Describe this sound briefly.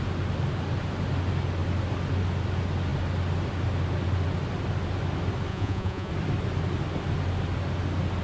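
Steady rushing noise of wind on the camera microphone.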